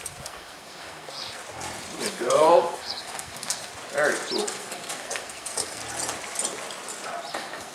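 Quarter horse walking on arena dirt, its hoofbeats faint. A short drawn-out call comes about two and a half seconds in, with a weaker one a little later, and small high chirps are scattered throughout.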